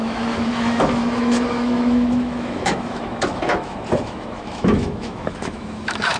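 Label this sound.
vehicle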